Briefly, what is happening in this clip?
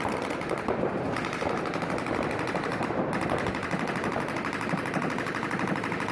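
Paintball markers firing rapid, continuous streams of shots, several guns overlapping, during a tournament game.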